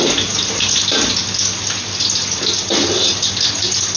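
Lemongrass and onion sautéing in hot oil in a steel wok, a steady crackly sizzle, with a metal spatula scraping the wok three times.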